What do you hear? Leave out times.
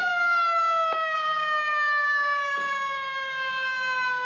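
Alert siren sounding one long wail whose pitch falls slowly and steadily, with a few faint knocks over it.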